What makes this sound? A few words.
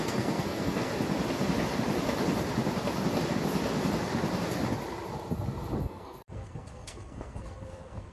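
train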